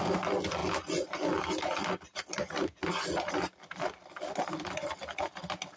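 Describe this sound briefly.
Deli 0616B hand-crank rotary pencil sharpener being cranked, its cutter shaving a wooden pencil with a rapid run of small clicks and scraping.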